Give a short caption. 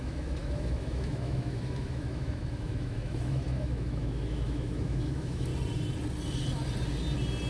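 Steady engine and road rumble of a car moving slowly through city traffic, heard from inside the car, with voices talking in the background.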